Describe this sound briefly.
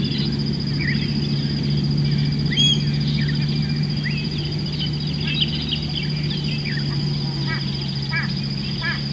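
Bush ambience: many birds chirping and calling.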